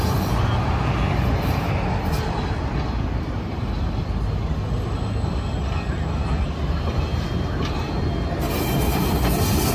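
Citadis X05 tram running on its rails: a steady rumble that grows a little louder near the end, with a hiss coming in over it.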